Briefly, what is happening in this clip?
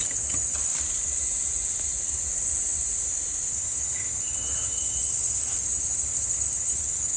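Steady high-pitched drone of an insect chorus.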